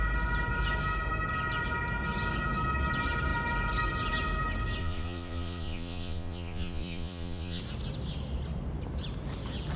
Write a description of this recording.
The recording is a walk that starts at the location on the map but finishes 350m away amongst the buildings the other side of Alexandrinenstrasse. The path is covered with dry leaves of different colours and crosses one road. A helicopter flies over and sirens approach and then stop abruptly. I couldn't see the incident and don't know what was happening. Crows, a small flock of chattering sparrows and pigeons in flight are heard, particularly at the end.